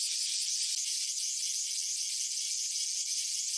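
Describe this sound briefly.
Cicada buzzing: a faint, steady high-pitched drone with a fine, rapid flutter.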